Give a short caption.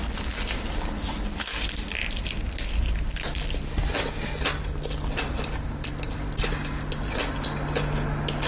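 Close-miked chewing of a nori-wrapped Japanese hot dog taco: crisp seaweed crackling and crunching in irregular sharp clicks.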